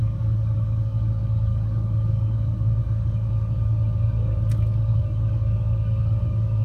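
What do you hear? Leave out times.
Gas fireplace burning.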